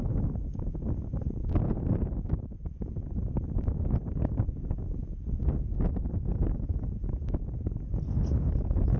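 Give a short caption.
Wind buffeting the camera microphone, a steady, fluttering rumble.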